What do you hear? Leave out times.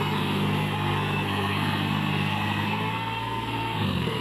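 John Deere 5045D tractor's three-cylinder diesel engine running steadily under load, its pitch shifting a little now and then, as the cage wheels churn through flooded paddy mud.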